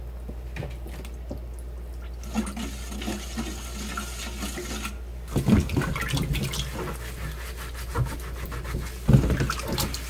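A kabocha squash being scrubbed with a bristle scrubber in a stainless steel bowl of water with baking soda: bristles rasping on the rind and water sloshing, with a few knocks against the bowl. The scrubbing starts about two and a half seconds in, over a steady low hum.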